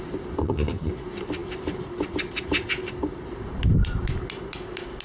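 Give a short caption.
One paintbrush tapped against another to spatter watercolour paint.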